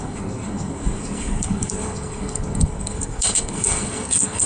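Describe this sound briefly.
A small screwdriver prying and scraping at the metal grid parts and ceramic support rods of a CRT electron gun, giving scattered sharp metallic clicks and ticks.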